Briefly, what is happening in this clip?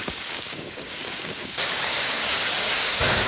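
Hail and heavy rain pelting a paved surface: a dense, steady hiss.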